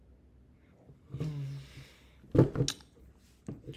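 A man's low, wordless groan, then a short loud huff of breath with voice in it, the loudest sound here. Both sound like frustration over a hard question. A faint click comes near the end.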